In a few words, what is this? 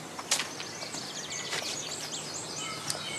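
footsteps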